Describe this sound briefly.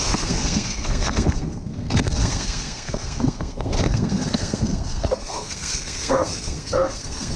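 Wind rushing over the camera and tyres rumbling on a dirt trail during a fast mountain-bike descent.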